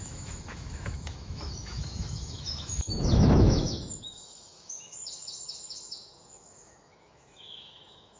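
Wind rumbling on the microphone for about three seconds, then an abrupt change to birds chirping in quick repeated phrases. About three and a half seconds in, a loud whoosh swells and fades.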